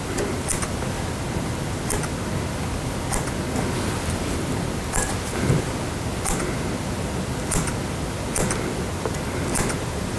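Fly-tying scissors snipping away excess bucktail fibers: about a dozen short, sharp snips, spaced irregularly.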